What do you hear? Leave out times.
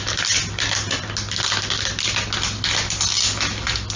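Crinkling and crackling of a foil booster pack wrapper being handled and opened, in quick irregular crackles.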